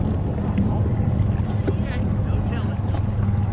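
A boat's outboard engine idling with a steady low hum, under faint voices from across the water.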